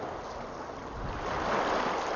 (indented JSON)
{
  "title": "Middle Hope Cove - Turning of the tide at Middle Hope",
  "date": "2017-05-22 16:56:00",
  "description": "This was part of a delightful walk on Sand Point...a beautiful little peninsular north of Weston Super Mare. Often very quiet, this was a warm day with a fresh breeze causing quite a lot of chop in the waters. The beach at Middle Hope is shingle so the swash and backwash have some interesting notes in amongst the wetness",
  "latitude": "51.39",
  "longitude": "-2.96",
  "altitude": "2",
  "timezone": "Europe/London"
}